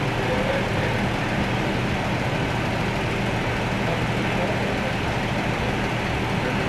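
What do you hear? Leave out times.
Police vehicles idling at a street scene: a steady low engine hum under a constant background noise, with faint voices.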